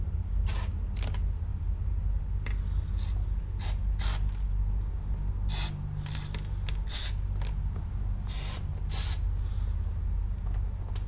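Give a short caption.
Aerosol can of brake cleaner sprayed in about a dozen short hissing bursts over a steady low hum.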